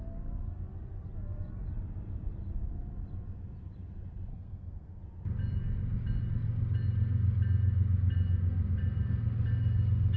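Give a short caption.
Diesel-electric freight locomotives running with a steady low engine drone.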